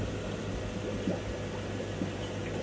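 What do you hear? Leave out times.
Aquarium filter and aeration bubbling in the water, with many small irregular pops over a steady low electrical hum.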